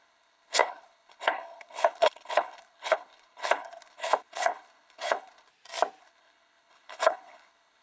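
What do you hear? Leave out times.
A wide-bladed kitchen knife slicing an onion on a wooden cutting board: about a dozen crisp chops of the blade onto the board.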